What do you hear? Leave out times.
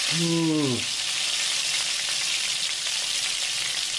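Hot cooking oil frying vigorously in a steel frying pan, a steady dense sizzle as it bubbles and foams.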